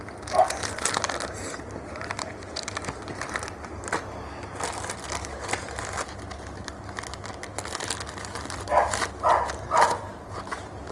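Close-up eating sounds: crunchy, crackly chewing of fried chicken and rice eaten by hand, with some crinkling. A dog barks three times near the end.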